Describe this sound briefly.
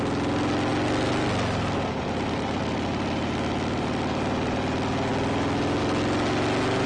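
A vehicle engine running under way and pulling through the gears.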